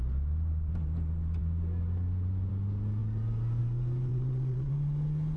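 Nissan March Super Turbo's twincharged 930 cc four-cylinder engine pulling under acceleration, its note rising slowly and steadily through the revs, a smooth sound.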